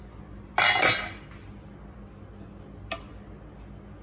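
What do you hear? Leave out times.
Stainless steel pot lid being handled.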